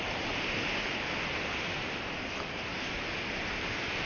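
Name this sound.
waves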